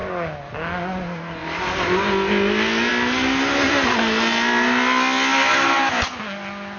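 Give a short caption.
Rally car engines at full throttle on a tarmac stage: one car revving hard, its pitch climbing and dropping repeatedly through gear changes and lifts as it passes.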